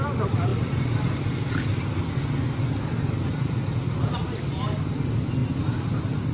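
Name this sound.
traffic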